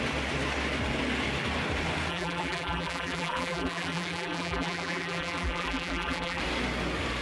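Vintage Märklin HO model trains running on metal three-rail track, the E18 electric locomotive (ref. 3024) among them: a steady whir of small motors and wheels on the rails, with a low hum underneath.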